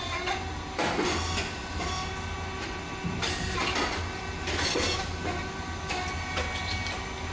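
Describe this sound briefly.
SYP4506 rice cake popping machine with titanium-coated moulds running its production cycle: a steady machine hum with frequent mechanical clicks and clacks.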